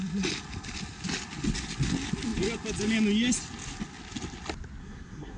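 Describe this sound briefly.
Many feet jogging on a gravel road in an irregular crunching patter.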